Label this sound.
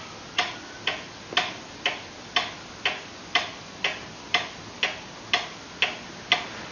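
cuckoo clock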